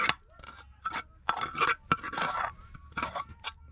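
Metal spoon scraping tomato sauce out of a metal pan onto spaghetti in an aluminium pot, with a run of irregular scrapes and clinks against the metal, busiest in the middle.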